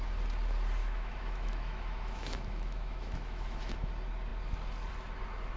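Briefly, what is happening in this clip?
A truck's engine running low and steady as it creeps along.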